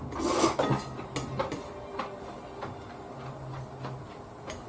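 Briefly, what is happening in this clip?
A person eating.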